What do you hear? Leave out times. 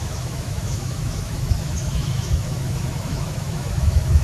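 Outdoor forest ambience.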